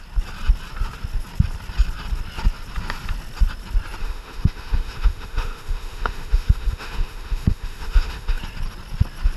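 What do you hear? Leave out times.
Mountain bike ridden over rough cross-country trail, rattling and knocking constantly over the bumps, with scattered sharp clicks.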